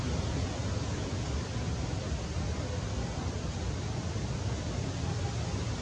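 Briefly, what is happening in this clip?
Steady hiss with a low rumble underneath: wind blowing on the microphone outdoors.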